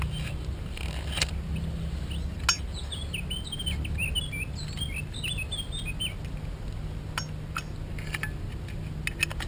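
Small clicks and rustles of hands working steel wool and the metal insert of a Zippo lighter, with sharper clicks about one and two and a half seconds in and more near the end. A bird chirps in quick runs from about two and a half to six seconds in.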